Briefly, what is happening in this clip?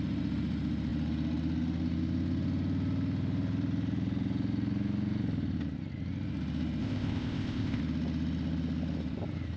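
Harley-Davidson Breakout 117's Milwaukee-Eight V-twin running through Vance & Hines Eliminator 300 slip-on mufflers while the bike is ridden. The revs drop and rise again a few times.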